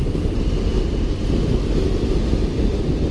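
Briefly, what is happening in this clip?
Onboard riding sound of a BMW F 700 GS motorcycle: steady wind rumble on the microphone over the bike's running engine.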